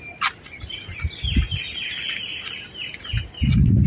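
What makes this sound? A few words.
animal chirp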